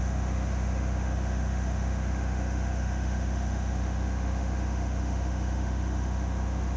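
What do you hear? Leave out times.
Engine-driven generator running steadily at a constant speed, a low even hum that powers the floodlight.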